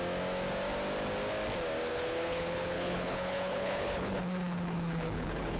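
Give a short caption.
SEAT Leon Supercopa race car's turbocharged four-cylinder engine at full throttle, heard from inside the cockpit: the note climbs through the gears with brief breaks at each shift.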